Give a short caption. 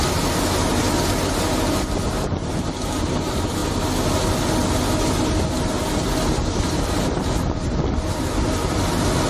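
Steady drone of a trawler's engine and deck machinery, mixed with the wet rush of a large catch of fish pouring from the net into the hopper.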